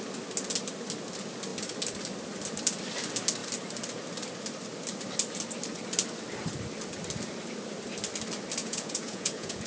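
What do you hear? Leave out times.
Cocker spaniel puppy scampering on carpet: faint, irregular light ticks and pattering from its paws, over a steady low room hum.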